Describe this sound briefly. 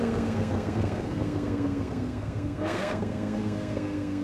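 Spec Miata race car's four-cylinder engine heard from inside the cockpit on a wet track.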